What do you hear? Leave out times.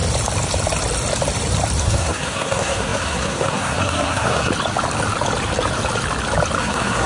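Storm water running steadily out of the mouth of a 6-inch SDR35 PVC drainage discharge pipe: the runoff from the roof downspouts and French drain flowing freely out of the system after rain.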